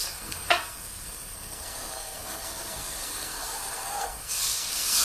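Black permanent marker drawing a long straight line across paper: a faint rubbing, squeaky drag, with a light tap about half a second in and a soft hiss at the start and near the end.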